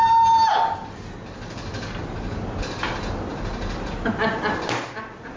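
A woman's high-pitched shriek, held at one pitch for about a second as a plate of shaving cream is pushed into a man's face. Faint laughter follows, then a single sharp click about four and a half seconds in.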